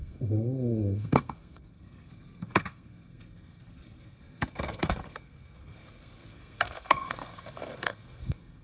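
Hard plastic toy guns being set down and arranged on a mat: scattered knocks and clatters at irregular intervals. Near the start there is a short wavering voice sound, like a drawn-out "wow".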